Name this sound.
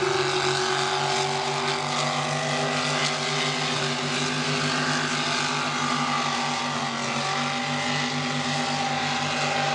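boat engine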